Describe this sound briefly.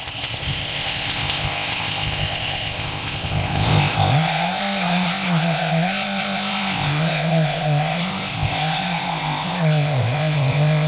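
Stihl MS 461 two-stroke chainsaw cutting into a felled log under full throttle, its engine note sagging and recovering as the chain bites.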